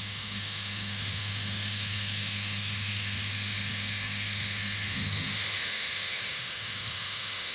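3/4-inch Kennametal HARVI 1 TE solid carbide end mill taking a full-width slot cut in steel on a CNC machining centre: a steady high whine over a low hum from the spindle and cut. The whine slides down and fades about five seconds in.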